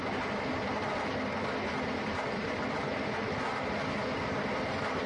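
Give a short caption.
Horizontal concrete pipe machine running: the steel pipe mould spins on its shaft as concrete is formed inside it. The result is a loud, steady mechanical din with a constant hum.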